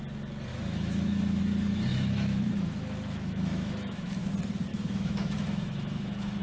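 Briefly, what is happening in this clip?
Forklift engine running and revving up and down several times as it moves a trailer-mounted air compressor.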